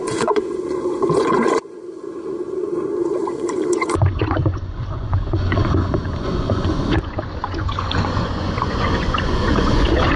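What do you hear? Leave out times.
Water sloshing and splashing against a waterproof camera housing at the surface of heavy shorebreak, with many sharp knocks and scrapes.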